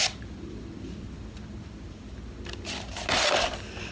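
Paper rustling in short bursts: a brief rustle at the start and a louder one about three and a half seconds in, as crumpled paper and a rolled paper tube are handled.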